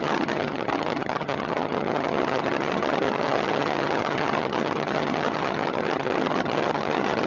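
Steady loud wind rush on the microphone of a camera mounted on a Honda ST1300 Pan European motorcycle riding at speed, with the bike's engine running under it.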